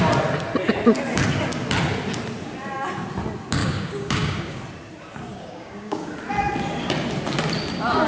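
A basketball bouncing on a gym's hardwood floor, a handful of separate thuds, over the chatter of spectators in the gym.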